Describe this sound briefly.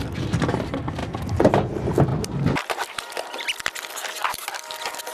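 Plastic wrapping crinkling and crackling as it is peeled off a new skateboard, many small close crackles.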